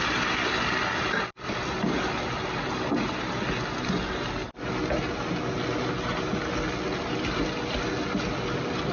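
Chicken chop suey simmering in a wok with its sauce and added water: a steady sizzling, bubbling hiss. A utensil stirring clicks against the pan a few times, and the sound cuts out briefly twice.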